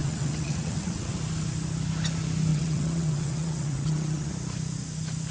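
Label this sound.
engine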